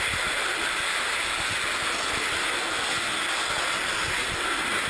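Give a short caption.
Steady rushing noise of wind on the microphone and tyres rolling over snow-covered lake ice while a loaded touring bicycle is ridden.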